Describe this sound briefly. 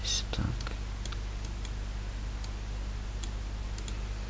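A handful of sharp computer mouse clicks, spaced irregularly, over a steady low electrical hum from the recording setup.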